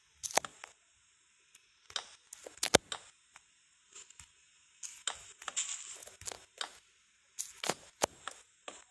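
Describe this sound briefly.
Small pieces of wood being worked by hand: a long run of irregular sharp cracks and taps.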